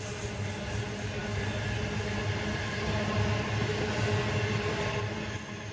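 Freight train passing with a steady low rumble, easing off a little near the end.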